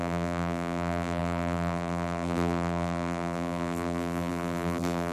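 Passenger lift arriving, its stainless-steel doors sliding open over a steady mechanical hum. A sharp click comes near the end.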